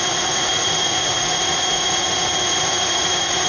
Sound effects > Objects / House appliances
Vacuum Cleaner 01
The Rode M5 microphone was placed 12 inches above a small handheld vacuum cleaner, which was turned on and allowed to run for about two minutes. Those sounds were captured using a Zoom H4N multitrack recorder; and soon thereafter normalized using Audacity.